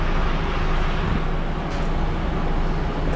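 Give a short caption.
Truck's diesel engine idling with a steady low hum.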